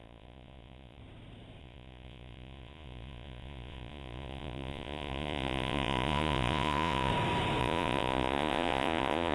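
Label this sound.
freight train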